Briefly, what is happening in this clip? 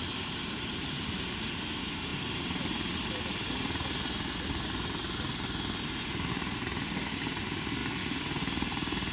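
Air ambulance helicopter running on the ground: a steady turbine whine over rotor and engine noise.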